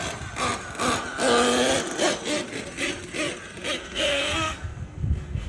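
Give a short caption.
Nitro RC truck's .28 two-stroke glow engine revving up and down in bursts of throttle as the truck drives.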